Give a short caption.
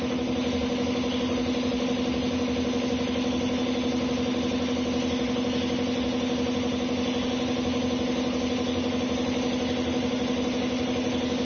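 Compressed-air foam gun hissing as it sprays snow foam onto a car.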